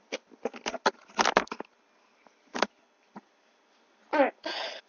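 Rustling and clicking of objects being handled close to the microphone, dense in the first two seconds, then a few lone clicks, with two short louder sounds near the end.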